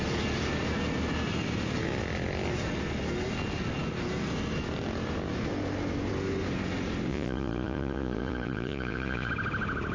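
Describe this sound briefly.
Several quad ATV engines running together at road speed, a steady dense engine drone.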